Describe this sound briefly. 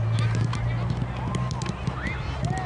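Soccer balls being kicked and trapped by many players at once: a string of irregular sharp thuds from passes and first touches. Faint distant voices and a steady low hum sit underneath.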